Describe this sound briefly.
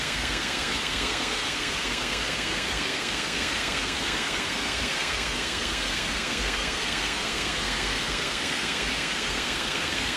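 Water spilling over the sloped concrete face of a small canal dam and splashing into the pool below: a steady, unbroken rush.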